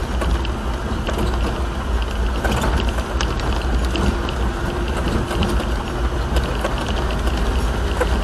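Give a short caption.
A vehicle driving over a rough bush track, heard from inside the cab: a steady low rumble of engine and tyres with frequent small rattles and knocks.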